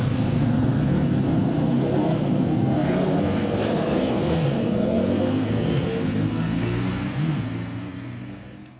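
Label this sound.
motorcycle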